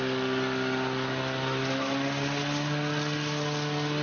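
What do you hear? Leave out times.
Portable fire pump's engine running hard, driving water through the attack hoses to the nozzles.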